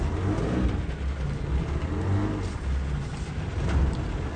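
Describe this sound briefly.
Toyota AE86 Corolla GTS's 4A-GE four-cylinder engine running at low revs, heard from inside the cabin, its note rising and falling a little under light throttle.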